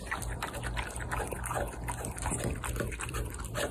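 A dog lapping and licking icy water from a small plastic container: faint, quick wet licks with small clicks, several a second.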